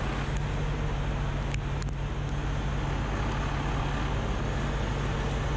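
A heavy diesel truck engine running steadily at a constant speed, with a strong low hum. There are a couple of faint ticks about one and a half seconds in.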